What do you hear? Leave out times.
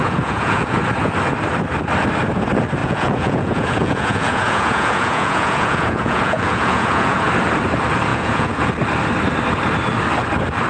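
Steady road noise and wind rush from a moving vehicle travelling at an even speed, heard from inside the vehicle.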